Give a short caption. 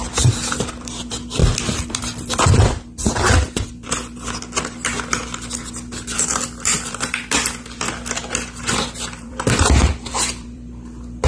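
A cardboard box and its packaging handled and opened by hand: irregular rustling, scraping and tearing, with sharp knocks of cardboard.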